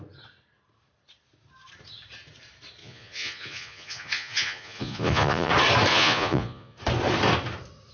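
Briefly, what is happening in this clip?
Scrap metal being pulled out of a van's load: long bursts of clattering and scraping as a corrugated metal sheet, wire and racks are dragged over the pile.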